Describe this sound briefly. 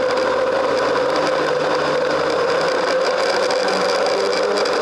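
Snowmobile engine running steadily under way, heard from the sled itself along with its track noise.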